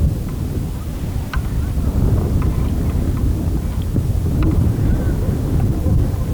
Quilotoa Volcano, Ecuador - Caiaque na cratera do Quilotoa - Kayak in the crater of Quilotoa
Volta de caiaque na cratera do Vulcão Quilotoa, Equador.
Kayak back in the crater of Quilotoa Volcano, Ecuador.
Gravador Tascam DR-05.
Tascam recorder DR-05.
11 April 2019, ~13:00